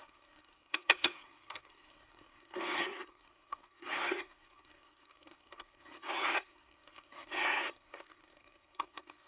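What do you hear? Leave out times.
Round chainsaw file rasping across the cutters of a 3/8-inch full-compression ripping chain held in a file guide, two strokes per cutter.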